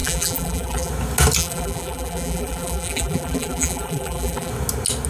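A few short, sharp clicks, the loudest about one and a half seconds in and another near the end, over a quiet steady room background.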